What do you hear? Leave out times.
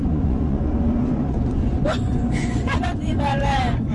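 Steady low rumble of a car heard from inside the cabin.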